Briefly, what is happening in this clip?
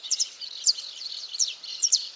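Saffron finch singing: runs of short, sharp, high chirps in quick succession, broken by brief pauses.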